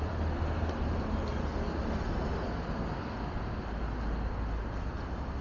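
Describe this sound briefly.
Steady city street traffic noise, with a low rumble of passing vehicles.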